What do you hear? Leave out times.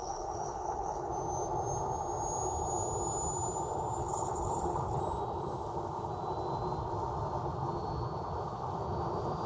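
RC model jet's small gas turbine engine running on the ground.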